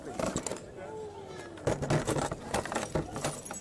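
Keys and other pocket contents clinking and knocking as they are handled during a security bag-and-pocket check, in a series of sharp clicks in several clusters, with voices in the background.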